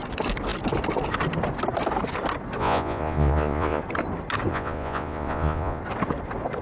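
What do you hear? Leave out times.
Hand tools and engine parts clicking and knocking as work is done under the hood: irregular light taps and clinks.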